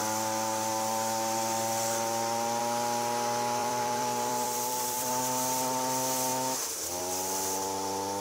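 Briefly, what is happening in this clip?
42cc Homelite chainsaw engine powering a motorized bicycle through a friction drive, its revs rising and falling with the throttle.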